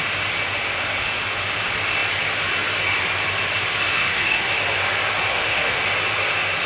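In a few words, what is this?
jet engine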